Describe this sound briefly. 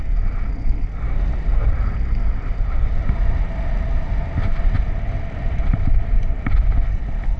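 Bicycle rolling over wet, cracked asphalt, heard through wind rumble on the helmet-mounted camera's microphone.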